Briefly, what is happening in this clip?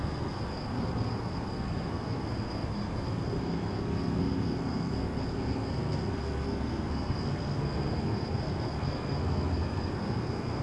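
Night insects chirping in a steady, fast pulsing rhythm over a constant low rumbling background noise.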